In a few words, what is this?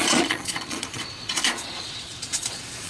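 tape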